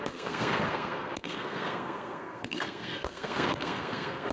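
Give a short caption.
A 25-shot, 30 mm consumer firework battery (Piromax PXB2309 cake) firing in sequence.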